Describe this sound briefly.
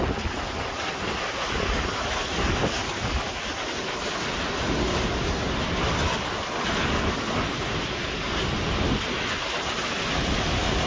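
Wind and driving rain of a Category 3 hurricane: a loud, dense rushing that swells and eases in gusts, with wind buffeting the microphone in uneven low rumbles.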